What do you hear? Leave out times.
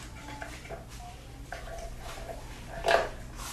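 Golden Retriever puppy working a plastic puzzle feeder: irregular light clicks and knocks of the plastic covers being nosed and lifted against the tray and tile floor.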